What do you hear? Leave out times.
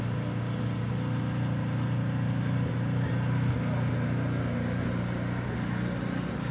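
Walk-behind snowblower engine running steadily as it clears snow, a constant even drone.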